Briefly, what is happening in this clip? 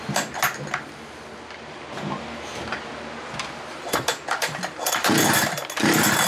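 Neotech NH872 two-stroke chainsaw, a Husqvarna 372 clone with its ignition timing modified, being started: a few clicks of handling, short sputtering bursts.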